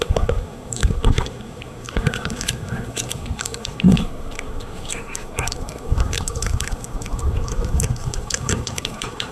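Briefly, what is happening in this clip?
Close-up ASMR mouth sounds.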